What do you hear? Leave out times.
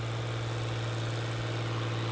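Fiat tractors' diesel engines running with open exhaust pipes under steady field load.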